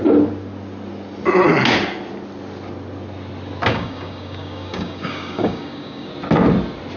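A dishwasher and a wooden kitchen cabinet door being shut and opened: a short sliding clatter about one and a half seconds in and a handful of sharp knocks, over a low steady hum.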